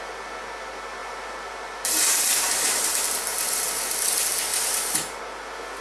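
Stick (MMA) arc welding on a steel-tube frame joint: over a steady low hum, the arc strikes about one and a half seconds in and crackles evenly for about three seconds, then breaks off suddenly with a click.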